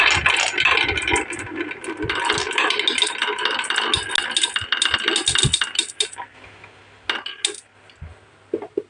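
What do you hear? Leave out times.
Many glass marbles rolling and clattering round wooden spiral tracks, a dense rattle of quick clicks.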